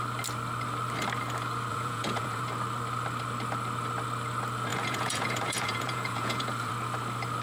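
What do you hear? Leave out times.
Early-1900s Deering reaper's rake mechanism running, driven by a small electric motor: a steady motor hum with scattered clicks and clanks from the gears and rake arms.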